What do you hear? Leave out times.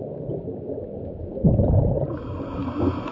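A diver breathing underwater.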